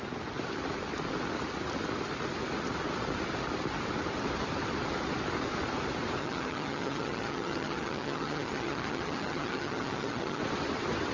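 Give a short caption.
Heavy monsoon rain pouring down steadily, a dense even hiss of drops on wet ground, puddles and tarmac.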